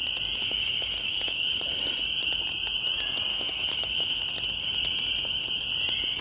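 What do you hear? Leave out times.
Dense chorus of spring peepers calling, a steady high-pitched trilling without a break, with scattered sharp pops and clicks from a crackling campfire.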